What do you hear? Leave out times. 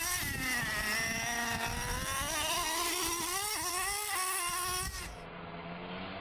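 Traxxas Slayer Pro 4x4 RC truck's TRX 3.3 two-stroke nitro engine revving up and down as the truck is driven hard.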